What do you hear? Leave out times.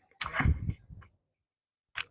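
Close-miked chewing of fried puti fish and rice: irregular wet mouth smacks and sharp clicks.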